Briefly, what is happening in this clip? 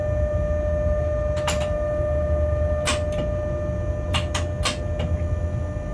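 Freight locomotive cab noise while running.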